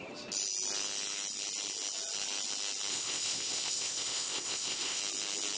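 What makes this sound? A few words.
tattoo machine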